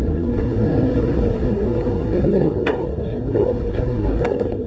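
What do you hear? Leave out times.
Massive steel jacket sliding along a launch barge's skid rails into the sea.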